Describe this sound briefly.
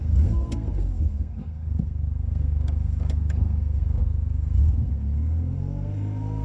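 Supercharged three-cylinder Daewoo Matiz engine heard from inside the cabin while driving. Its revs rise and fall back several times.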